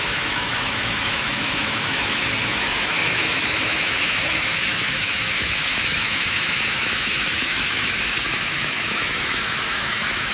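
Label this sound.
model train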